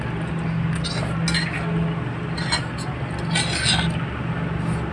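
Forks and spoons scraping and clinking on plates in a few short, scattered strokes while eating, the longest near the end, over a steady low hum.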